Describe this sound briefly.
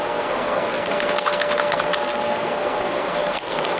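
A knife cutting through the belly lining and flesh of a bluefin tuna, making a dense run of crackling, scraping clicks over a steady hum.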